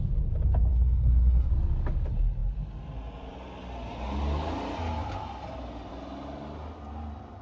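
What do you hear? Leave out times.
1996 Honda Acty truck's small three-cylinder engine running as the truck is driven, speeding up and easing off so the sound rises and falls, with a heavy low rumble and some road and wind noise.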